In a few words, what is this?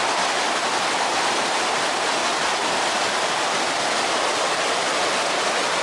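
stream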